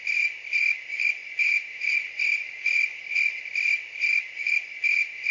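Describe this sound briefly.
Insect chirping like a cricket's.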